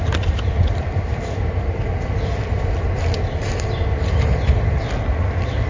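Outdoor ambience: a steady low rumble with scattered small clicks and rustles over it.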